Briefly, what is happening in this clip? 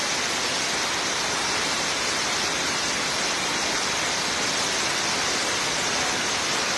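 Heavy tropical rain falling steadily, a dense even rush of noise with no breaks.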